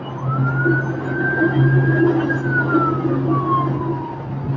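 Emergency vehicle siren wailing in the street below: the pitch rises, holds high for about two seconds, then glides down, over a steady low hum.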